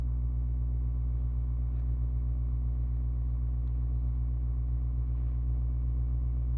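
Steady low electrical hum with a buzzing row of overtones, unchanging throughout, with a few faint clicks now and then.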